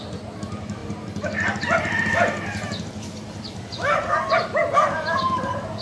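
Rooster crowing, once about one and a half seconds in and again about four seconds in, over a low steady hum.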